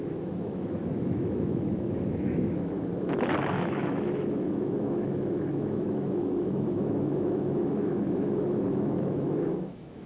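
Aircraft engines droning steadily, with one sharp explosive burst about three and a half seconds in. The drone cuts off just before the end.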